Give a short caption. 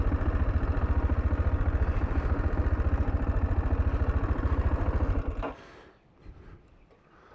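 Single-cylinder 600 cc four-stroke engine of a 2017 AJP PR7 adventure motorcycle running at low speed on a dirt track, a steady low throb as the bike slows.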